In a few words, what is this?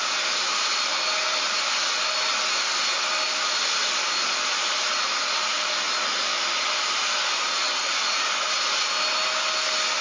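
carpet cleaner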